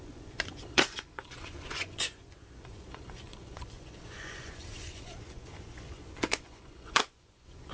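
CD jewel cases and a CD booklet being handled: a few scattered sharp plastic clicks and knocks over faint room noise.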